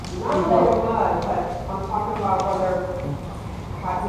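Indistinct, echoing speech from people across a large room, with a few light clicks.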